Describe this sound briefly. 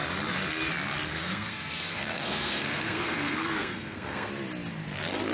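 250cc MX2 motocross bike engines racing, revving up and dropping back again and again as the bikes work through the turns and accelerate.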